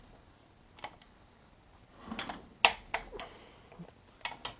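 Torque wrench, preset to 37 foot-pounds, and its socket working on transmission case bolts: a few sharp metallic clicks, the loudest about three seconds in, and a quick cluster of clicks near the end.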